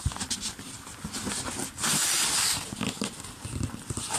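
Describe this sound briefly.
A sheet of A5 copy paper being folded and creased by hand on a tabletop.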